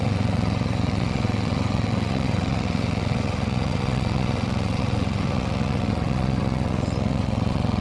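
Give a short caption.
MTD riding lawn tractor's engine running steadily while it pushes a home-made wooden snow plow through snow.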